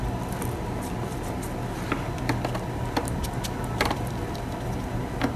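Light, scattered taps and clicks of a flat paintbrush dabbing acrylic paint on a palette and onto a clear plastic stamp, over a low steady hum.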